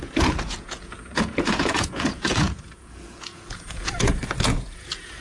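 Knocks, thumps and clatter of someone moving about inside a camper van and going out through its door: about a dozen sharp, uneven knocks, the loudest near the middle and about four and a half seconds in.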